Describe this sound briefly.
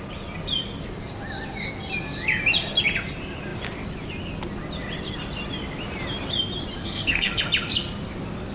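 Birds chirping in the background.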